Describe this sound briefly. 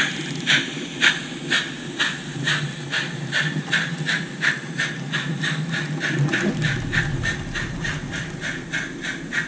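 N-scale model steam locomotive's sound module.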